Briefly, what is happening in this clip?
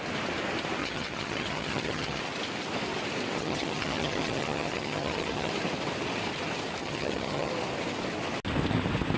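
Hailstorm: hailstones falling thickly onto pavement and other hard surfaces in a dense, steady patter like heavy rain.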